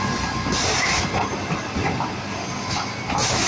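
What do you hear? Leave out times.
Automatic capsule filling and sealing machine cycling.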